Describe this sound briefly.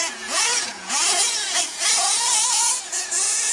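Mugen MBX6T 1/8-scale RC truggy's small nitro engine revving up and down as it is driven, its pitch rising and falling with the throttle, with a couple of short drops where the throttle is let off.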